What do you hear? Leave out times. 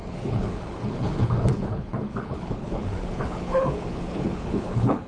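Metro-North commuter train running at speed, heard from inside the car: a steady rumble of wheels on the rails, with a few sharp knocks from the track.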